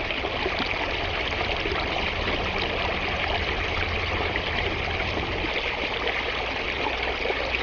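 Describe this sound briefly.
Small stream running steadily, an even rushing trickle of water splashing over stones.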